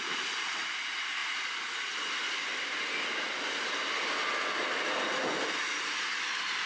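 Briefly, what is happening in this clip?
Container wagons of a long intermodal freight train rolling past: a steady noise of steel wheels on rail, with a few heavier thuds as wheelsets go by.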